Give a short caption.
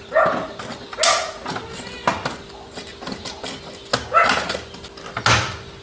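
Clicks and knocks of wires and metal as gloved hands work inside a steel breaker panel box.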